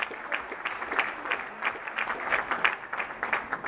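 Audience applauding: dense clapping that drops away suddenly at the very end.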